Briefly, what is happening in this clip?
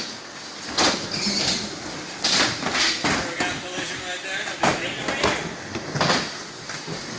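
Skateboards rolling and clacking on wooden ramps and ledges in a large hall, with repeated sharp board impacts from pops, grinds and landings. Underneath runs the steady chatter of a watching crowd.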